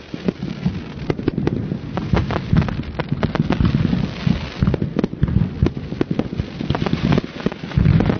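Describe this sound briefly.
Fireworks display: a rapid, irregular barrage of bangs and crackles with stretches of hiss between them.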